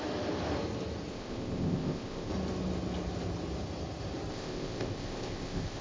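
Electric passenger train running along the track: a steady low rumble with a faint hum in the first few seconds and a few light clicks near the end.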